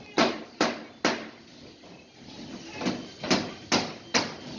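Hammer blows driving nails into drywall: a run of four quick strikes about two a second, a pause, then another run of about five.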